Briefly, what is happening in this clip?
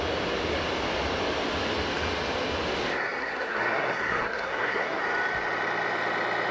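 RC model truck machinery running steadily and loudly.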